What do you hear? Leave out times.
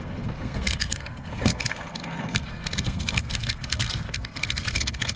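Trek mountain bike ridden over a dirt and rocky trail: wind buffeting the microphone with a heavy rumble, tyres crunching on gravel, and the bike rattling and clattering over rocks.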